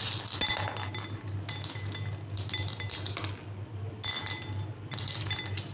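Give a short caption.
Water beads and small plastic beads clicking and clinking against a glass bowl as fingers work through glossy slime.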